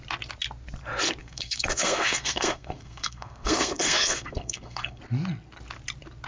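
Close-miked eating: chewing and sucking the meat off yellowtail fish bones from a spicy stew, with many wet mouth clicks and a few longer sucking noises. A short closed-mouth hum comes about five seconds in.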